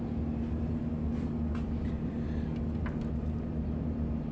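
Diesel truck engine idling steadily, a constant low rumble with a steady hum, with a few faint clicks.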